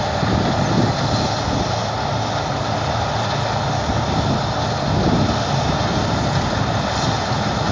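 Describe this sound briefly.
Combine harvester running steadily at work, with wind noise on the microphone.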